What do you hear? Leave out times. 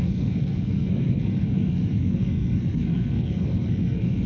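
Steady low rumble of a Boeing 737-800's CFM56-7B turbofan engines and slipstream, heard inside the cabin beside the wing in flight, with a faint steady hum above it.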